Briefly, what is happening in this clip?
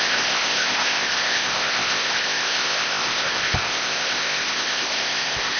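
Steady rushing of a small waterfall and stream water running into a shallow rock pool.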